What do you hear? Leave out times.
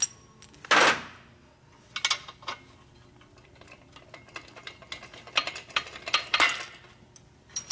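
Metal engine main bearing caps with their bolts being lifted off the crankshaft and set down on a steel tool-cart tray, a string of clinks and rattles. Four louder knocks are spread through it.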